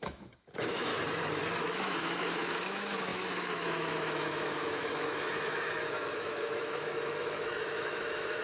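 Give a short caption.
Personal blender motor running, blending chunks of orange, ginger and other fruit with water.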